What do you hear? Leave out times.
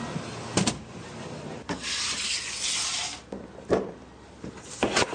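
Hands handling objects: a few sharp clicks and knocks.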